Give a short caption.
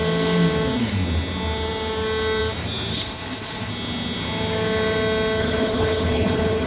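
DragonHawk Mast Archer wireless rotary tattoo machine, a 3.5 mm-stroke liner, running with a steady electric hum while lining on fake skin.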